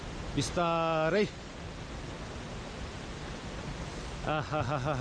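Steady rushing noise of wind and travel on a rough dirt road. A voice sings a held note about half a second in and a wavering line near the end.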